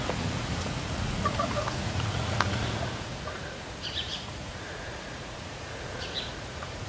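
Backyard chickens clucking in a few short, soft calls, two of them higher-pitched, about three and a half and five and a half seconds in.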